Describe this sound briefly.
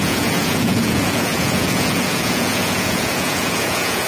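Heavy rain falling steadily, with deep rumbles of thunder.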